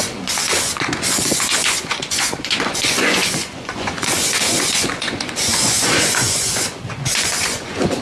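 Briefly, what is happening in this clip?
An aerosol spray paint can is shaken.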